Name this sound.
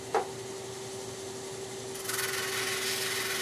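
drum sander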